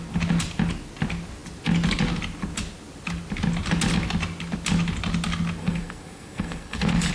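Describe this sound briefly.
Typing on a computer keyboard.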